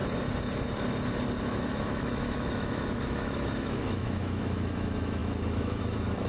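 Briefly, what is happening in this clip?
ATV engine running steadily at cruising speed on a paved road.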